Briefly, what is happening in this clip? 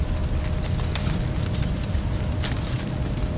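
Leaves and thin twigs of a bush rustling and snapping as a hand works through the branches: scattered faint, sharp clicks.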